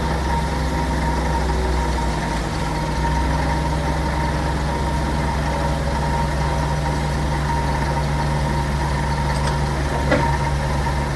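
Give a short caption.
LPG forklift engine running steadily under a lift load.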